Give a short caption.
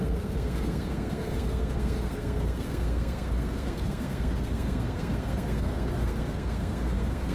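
Steady low outdoor rumble with no clear events.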